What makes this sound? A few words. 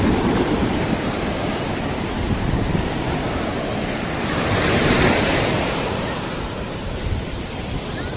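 ocean waves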